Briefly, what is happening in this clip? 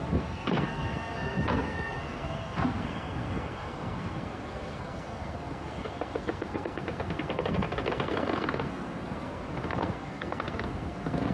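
Fireworks exploding: a string of sharp bangs over a continuous rumble.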